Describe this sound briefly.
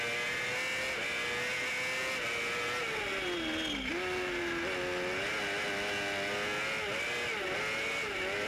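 Cross kart engine racing hard, heard from onboard, its revs climbing and falling through the gears and corners.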